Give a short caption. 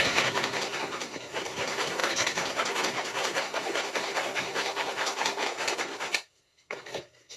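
Hand back saw cutting across a thick fallen tree branch in rapid back-and-forth strokes.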